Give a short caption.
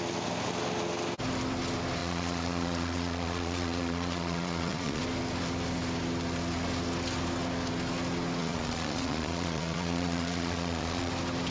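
Cub Cadet Ultima ZTX zero-turn mower's engine running steadily at mowing speed while cutting grass.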